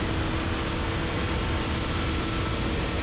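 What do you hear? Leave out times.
Motorcycle engine under way.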